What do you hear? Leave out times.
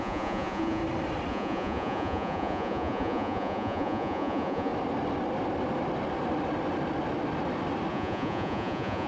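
Train running through a railway station: a continuous, steady rolling noise of wheels on rails.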